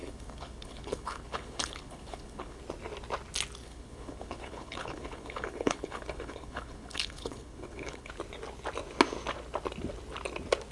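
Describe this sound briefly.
Biting and chewing crispy fried chicken wings, with many sharp crunches of the breading coming at irregular intervals.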